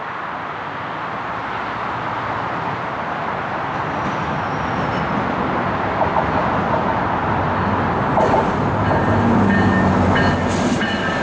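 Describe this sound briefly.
GO Transit commuter train of bilevel coaches running past the platform.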